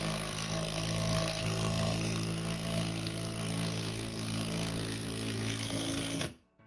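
Milwaukee impact driver with a half-inch socket running steadily as it drives a lag bolt through a TV wall-mount bracket into a wall stud. It stops about six and a half seconds in, then runs again for a short burst near the end.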